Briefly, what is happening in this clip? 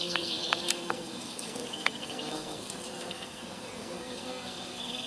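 Insects calling in repeated short bursts of rapid, high-pitched pulses. A few low pitched tonal sounds come in between.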